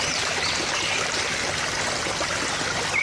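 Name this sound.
running water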